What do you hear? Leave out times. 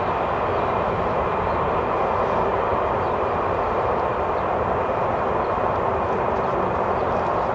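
Xian Y-20A's four D-30KP-2 turbofan engines running steadily, a continuous jet rush with a thin high whine.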